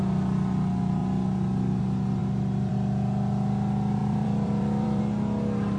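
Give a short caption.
Modified V8 pickup truck exhaust under hard acceleration.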